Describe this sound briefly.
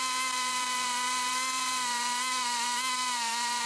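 Lawn mower running steadily, a continuous high-pitched motor whine whose pitch wavers slightly as it moves over the grass.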